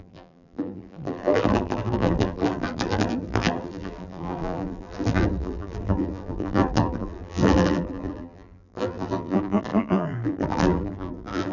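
Metal gutter hanger brackets being worked back under the gutter lip by hand, close up: a run of clicks, knocks and scraping rattles of metal on metal.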